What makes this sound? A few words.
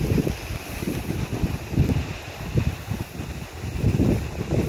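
wind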